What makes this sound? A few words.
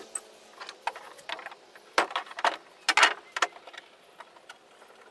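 tool handling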